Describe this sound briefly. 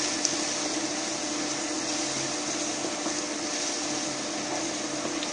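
Sliced onions and ground spices frying in a nonstick pan, a steady sizzle as a spatula stirs them, with a steady hum underneath.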